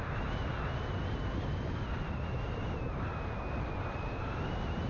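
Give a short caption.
Wind buffeting the microphone during a fast downhill run, with steady rushing and rumbling noise and a thin high whine that wavers slightly in pitch throughout.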